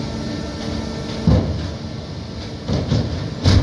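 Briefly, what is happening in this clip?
Antonov An-124-100 landing gear being cycled on jacks.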